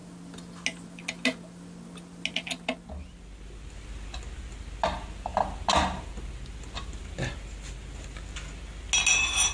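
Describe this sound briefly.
Metal Torx (T10) key clicking and tapping against the stator bolts of a washing machine's direct-drive motor as they are tightened: scattered light ticks.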